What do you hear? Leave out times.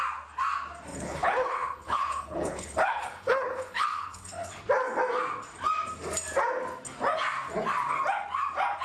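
Dogs barking and yipping in rough play: a rapid string of short calls that goes on throughout.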